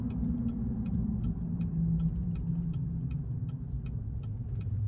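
Inside a moving vehicle: steady low rumble of the engine and road noise while driving, with faint regular ticking about four times a second.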